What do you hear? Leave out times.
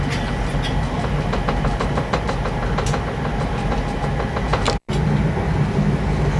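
Running noise of VIA Rail's Canadian heard from inside a passenger car: a steady low rumble with scattered light clicks.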